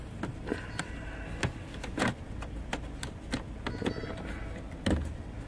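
Sharp plastic clicks and knocks from a cabin air filter and its plastic cover being handled and fitted into the filter housing, about eight of them, the loudest a little over one and a half seconds in and about four and a half seconds in, over a steady low hum.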